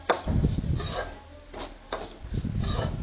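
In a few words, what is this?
spatula stirring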